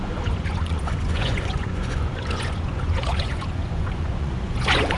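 Shallow river water rippling around a salmon held in the current by hand, with a few short splashes, the loudest about five seconds in, over a steady low rumble.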